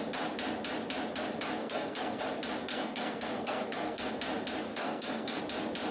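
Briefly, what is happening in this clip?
Mechanical power hammer pounding a red-hot iron bar between its dies in rapid, steady blows, drawing out the hot iron.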